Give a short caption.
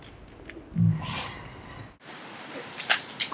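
A girl bent over, retching and spluttering as foaming Diet Coke comes back up after she took Mentos with it. The sounds come as short, scattered gags and splutters.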